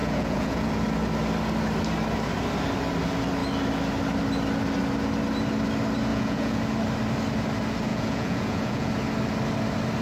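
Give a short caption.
Diesel engine of a Volvo EC210 crawler excavator running steadily under load as it climbs onto the tilted deck of a low-bed truck.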